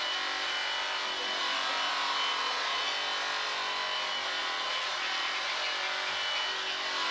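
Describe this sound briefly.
Corded electric sheep-shearing handpiece running with a steady motor hum as it cuts the fleece off a sheep.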